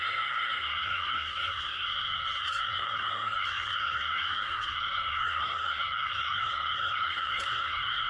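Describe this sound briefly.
Dense breeding chorus of many frogs calling at once, a steady, unbroken din.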